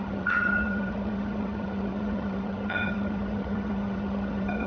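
Light metal clinks of a condensed-milk tin and a small steel measuring cup being handled for pouring: a sharp ringing clink about half a second in, a softer one about two and a half seconds in and a faint one near the end, over a steady low hum.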